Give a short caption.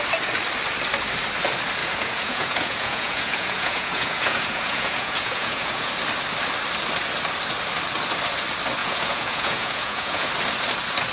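Hail and heavy rain pelting down: a loud, dense hiss of countless small hits.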